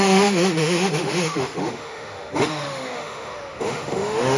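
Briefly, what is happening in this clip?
Yamaha YZ dirt bike engine revved hard in repeated quick blips, its pitch sweeping up and down.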